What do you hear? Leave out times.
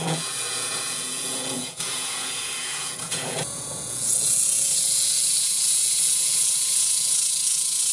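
A turning tool scrapes and cuts into the foot of a spalted maple bowl spinning on a Rikon midi wood lathe.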